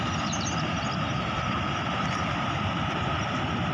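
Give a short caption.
Steady roar and rush of floodwater pouring through the open spillway gates of a dam.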